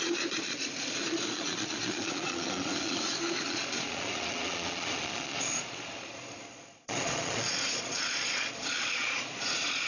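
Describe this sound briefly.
Wood lathe running while a hand-held turning chisel cuts a spinning wooden sofa leg: continuous scraping and shaving over the steady hum of the machine, in short repeated strokes.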